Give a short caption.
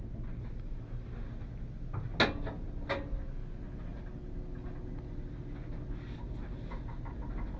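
Old scissor-gate elevator running between floors.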